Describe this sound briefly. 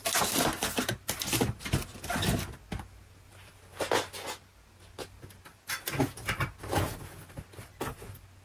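Belongings being handled on wire closet shelves: a handbag's zipper pulled, with rustling, rubbing and light knocks as things are picked up and set down, in short bursts with pauses between.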